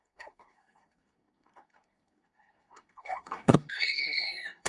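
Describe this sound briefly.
Pneumatic brad nailer firing nails into hardwood frame strips: sharp shots scattered through, several in quick runs.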